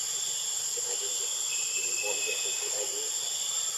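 Steady high-pitched drone of insects, with faint short calls of uncertain source coming through underneath from about a second in and again near the end.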